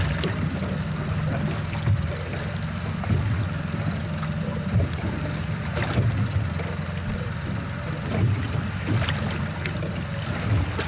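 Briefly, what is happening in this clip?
Boat-deck sounds at sea: wind on the microphone and water against the hull over a steady low drone, with scattered brief knocks and splashes.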